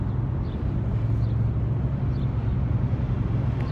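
Steady street traffic noise, with a low engine hum running evenly.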